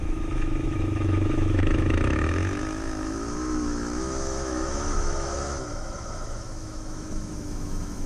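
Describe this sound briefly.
Quad (ATV) engine ridden under throttle, revving up and dropping back several times as it accelerates and slows, with heavy low engine sound at the hardest pulls.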